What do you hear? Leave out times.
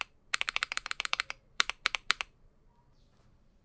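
Mechanical keyboard fitted with factory-lubed Akko V3 Pro switches being typed on.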